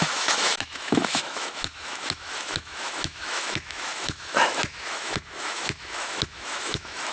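Axe striking wood in a steady rhythm: a dozen or so sharp blows, about two a second.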